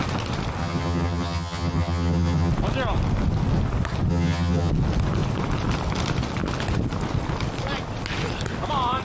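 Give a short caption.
Wind rumbling on the microphone, with indistinct voices and a few sharp knocks of a volleyball being played.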